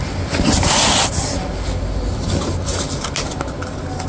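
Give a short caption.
Packaging being handled and opened.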